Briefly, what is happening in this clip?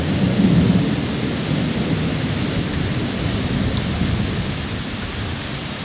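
Wind buffeting the microphone.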